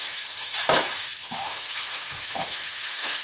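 Floured chicken breasts sizzling steadily as they fry in a skillet, with a few sharp clicks and scrapes of metal tongs against the pan as a piece is turned.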